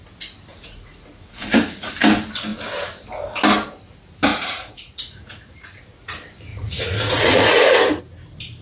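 Ramen noodles from a bowl of budae jjigae being slurped, one long loud slurp about seven seconds in. Earlier come a few short eating and utensil sounds.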